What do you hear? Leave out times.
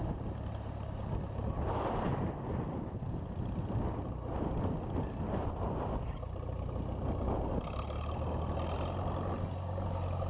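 Case 730 tractor engine running at a steady speed under load while it pulls a two-bottom moldboard plow through the soil.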